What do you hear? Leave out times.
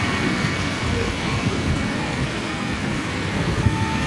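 Tyres of passing emergency vehicles hissing on a rain-soaked road, under a steady wash of rain and traffic noise.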